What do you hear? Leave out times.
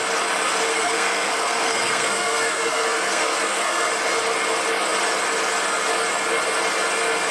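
Metal lathe running steadily at one pitch while its tool takes a turning cut along a brass bar.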